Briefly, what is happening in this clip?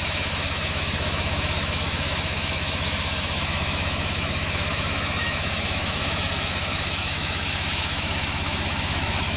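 Band sawmill running steadily, its band blade ripping boards of sengon wood, over a constant low machine hum.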